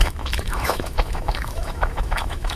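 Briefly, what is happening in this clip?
Close-up eating sounds of a mukbang: biting into and chewing sunny-side-up fried eggs with crisp browned edges, a run of irregular short crunches and clicks over a steady low hum.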